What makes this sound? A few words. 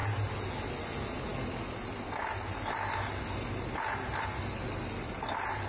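diesel engine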